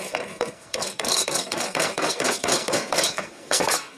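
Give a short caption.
Hammer driving a nail into a 1-inch pine board.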